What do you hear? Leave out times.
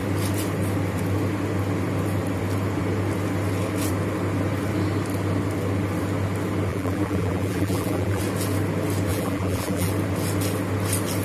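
Steady low electrical hum, with a few faint soft clicks scattered through it.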